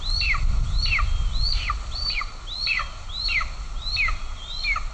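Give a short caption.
Golden eagle eaglet food-begging.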